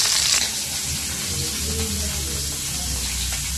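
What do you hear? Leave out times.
Hot oil sizzling as buthai (oil sardines) shallow-fry in a cast-iron pan.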